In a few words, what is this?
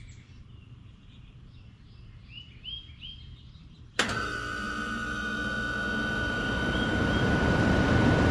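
heat pump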